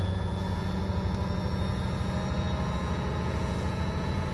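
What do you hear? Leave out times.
Diesel yard locomotives running and moving a cut of rail cars, with a steady low engine drone.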